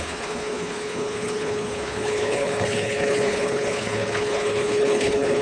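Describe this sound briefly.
iRobot Roomba i7 robot vacuum running: a steady motor hum with a high tone, and a few light clicks as it works along the edges.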